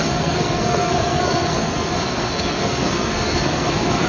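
Insects calling in a steady run of short, high-pitched pulses over a constant low background rumble.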